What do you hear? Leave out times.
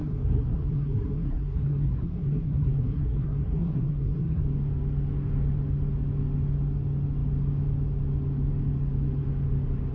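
Car driving at a steady speed: a constant low engine and road-noise drone, as heard from inside the car.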